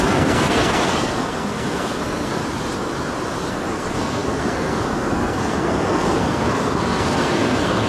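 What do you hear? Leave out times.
Ocean surf washing onto the beach at high tide, a steady rush that swells louder several times as waves break.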